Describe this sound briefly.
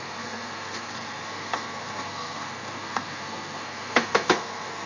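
A spatula stirring chunky curry in a stainless steel pan with light scattered scrapes and clicks, over a steady hiss.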